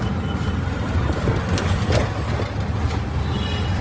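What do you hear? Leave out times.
Auto-rickshaw engine running with a steady low rumble on the move.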